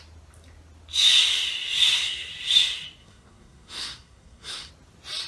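A woman's deliberate breathing in a three-count pattern: one long exhale pushed out in three pulses, then three short, separate inhales near the end.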